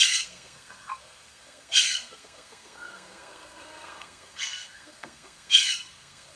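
A bird's harsh, rasping squawk, repeated four times, each call short and loud.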